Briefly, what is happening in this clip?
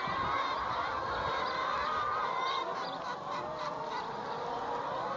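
A flock of brown laying hens calling together, many drawn-out, wavering calls overlapping into a steady chorus.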